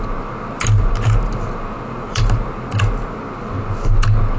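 Computer keyboard keystrokes: scattered, irregular clicks in small clusters, each with a dull thud beneath it, as modelling shortcuts are pressed.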